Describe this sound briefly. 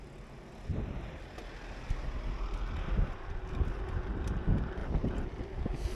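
Wind buffeting the microphone of a camera on a moving bicycle.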